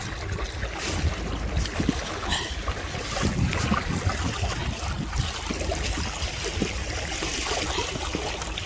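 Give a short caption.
Sea water splashing and trickling against the hull of an inflatable kayak moving through a strong current, over a steady low rumble, with scattered small knocks and splashes.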